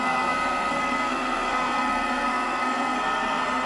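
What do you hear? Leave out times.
AEG electric foot spa massager running steadily: an even motor hum with a constant whine over it, unchanging throughout.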